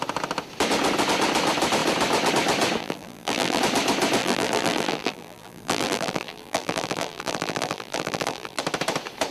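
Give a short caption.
Machine-gun fire, including .50 calibre guns.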